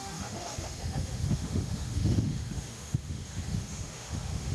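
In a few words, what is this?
wind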